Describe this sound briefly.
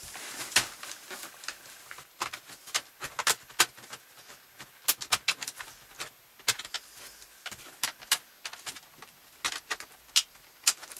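A plastic card worked along the seam of a laptop's thin plastic case to pry it open: a long run of irregular sharp clicks and snaps as the plastic flexes and gives.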